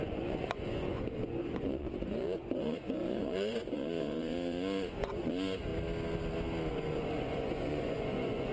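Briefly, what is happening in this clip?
Kawasaki KX250 dirt bike engine heard up close from the rider's camera, running hard and rising in pitch several times as it revs up through the gears, with steadier running in between.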